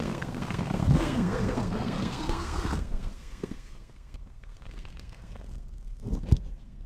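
Nylon tent fabric rasping and rustling close to the microphone for about three seconds, then quieter rustling and a single sharp knock near the end.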